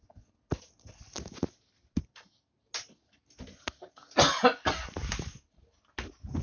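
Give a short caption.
Handling noise from a phone being moved about by hand.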